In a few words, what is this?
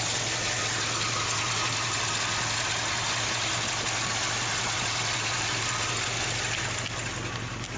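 car engine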